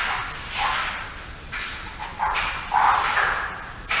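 Wet mop swished across a floor in repeated strokes, about five in four seconds at an uneven pace, the strongest stroke near the end.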